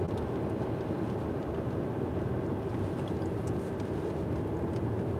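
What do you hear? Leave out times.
Steady road and engine noise inside the cabin of a car driving at road speed, a low even hum without distinct events.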